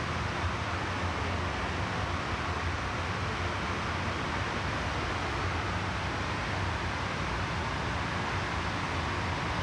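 MTR M-Train electric metro train running through an underground station platform without stopping, heard through the platform screen doors: a steady, even rolling noise with a low hum beneath it.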